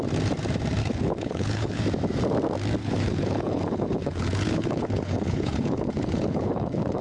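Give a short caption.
Off-road buggy engines running over rough ground.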